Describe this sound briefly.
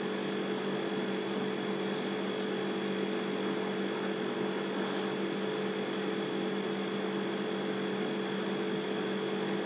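Steady electrical hum, several fixed tones with a hiss beneath.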